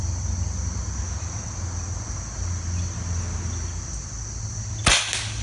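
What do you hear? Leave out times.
Hatsan Nova QE .25-calibre PCP air rifle.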